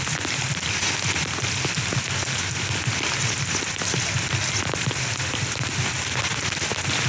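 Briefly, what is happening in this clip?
Rain falling on wet ground and water: a steady hiss with a dense, crackling patter of drops.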